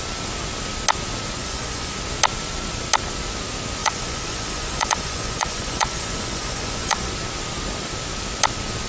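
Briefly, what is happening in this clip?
Computer mouse button clicking about twenty times at uneven intervals, sometimes in quick pairs, over a faint steady high whine.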